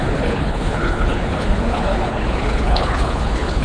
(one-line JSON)
{"title": "臺中火車站, Taichung City - At the station platform", "date": "2017-04-29 19:33:00", "description": "At the station platform, Station information broadcast, Train arrived at the station", "latitude": "24.14", "longitude": "120.69", "altitude": "79", "timezone": "Asia/Taipei"}